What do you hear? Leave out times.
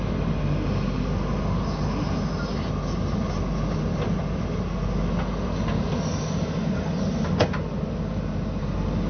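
JCB 3DX backhoe loader's diesel engine running steadily under load while the backhoe digs soil and swings it over to a tipper truck. Three sharp knocks stand out, spaced well apart.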